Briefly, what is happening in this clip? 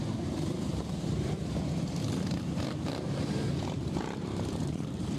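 A procession of heavy touring motorcycles running past at parade pace, a steady engine drone with individual bikes swelling and fading as they pass.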